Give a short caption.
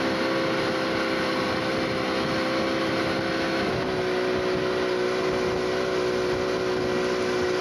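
Motorboat engine running steadily at cruising speed over a constant rush of wind and water.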